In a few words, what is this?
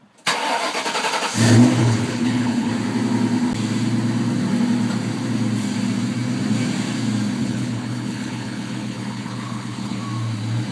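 car engine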